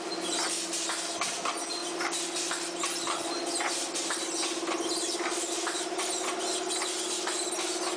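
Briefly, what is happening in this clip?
Plastic patch-bag making machine running: a steady hum with continuous fast, irregular clicking.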